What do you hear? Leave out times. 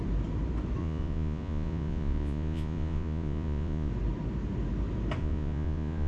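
Steady engine and airflow noise inside the cabin of an Airbus A320neo on its descent toward landing, a deep constant rumble with a faint steady high hum over it.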